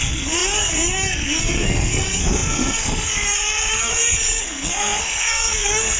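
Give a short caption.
Two-stroke glow-fuel nitro engine of a GS Storm 1/8-scale RC buggy, revving up and down constantly as the car slides and spins on snow.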